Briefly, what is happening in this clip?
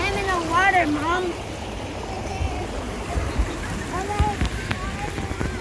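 Water rushing steadily over rocks in a shallow stream.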